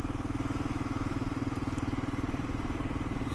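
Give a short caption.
Kawasaki KLR650's single-cylinder four-stroke engine running steadily while riding, with an even, unchanging pitch and no revving.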